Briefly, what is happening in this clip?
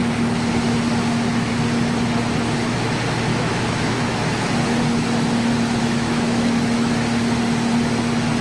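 Electric-motor-driven rotary straw crusher running steadily as it shreds straw: a loud, even mechanical drone with a steady low hum through it.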